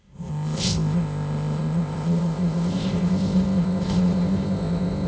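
Steady electrical mains hum from the room's audio feed, cutting in suddenly out of silence about a third of a second in, with a few faint rustles over it.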